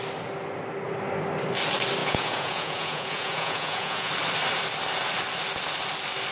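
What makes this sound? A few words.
MIG welder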